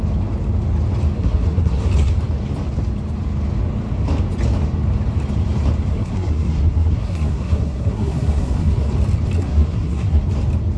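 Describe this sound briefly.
Scania OmniCity bus heard from inside the passenger saloon while on the move: steady low engine drone and road noise.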